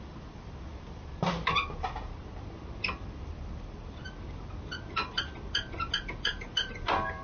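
Steel brake-pad retaining clips and pads clicking and clinking against the caliper carrier as they are worked loose by hand. A quick run of light metallic clicks, about four or five a second, ends in one louder ringing clink.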